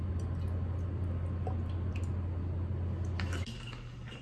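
Frozen Sipsmith VJOP gin poured from the bottle over ice cubes in a highball glass. It is a steady, quiet pour that stops about three and a half seconds in.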